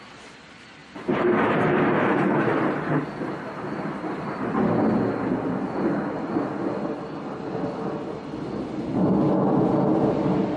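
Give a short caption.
Thunder: two sharp clicks.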